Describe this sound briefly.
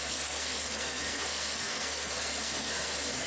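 Water running steadily from a tap or shower, an even rushing hiss with no break.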